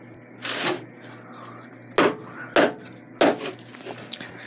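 Demolition impacts: a brief scraping rustle, then three sharp blows a little over half a second apart, each with a short ringing tail, and a few light knocks of debris after.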